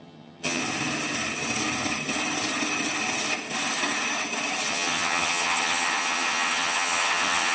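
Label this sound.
lathe drilling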